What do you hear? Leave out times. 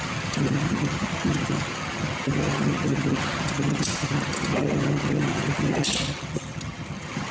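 Rustling and handling noise as fingers work enamelled copper winding wire into the insulated slots of a pump motor's stator, over a steady hiss.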